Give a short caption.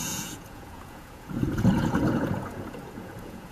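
Scuba diver breathing through a regulator underwater.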